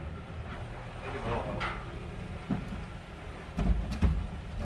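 Manual wheelchair rolling down a steep jetway ramp over a steady low rumble, with a few heavy thumps about three and a half to four seconds in.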